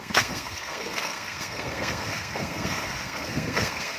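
Fast-flowing shallow water rushing and splashing as a woven bamboo basket is dipped and pulled through the current, with a sharp splash about half a second in and another near the end.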